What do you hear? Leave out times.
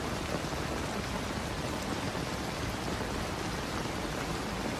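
Rain falling steadily and heavily: an even, unbroken hiss with faint scattered ticks of individual drops.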